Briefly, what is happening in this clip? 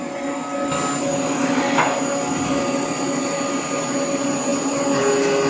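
CNC mill cutting an aluminum block with a 1/8 inch ball end mill: a steady high spindle whine over the hiss of flood coolant spraying on the part.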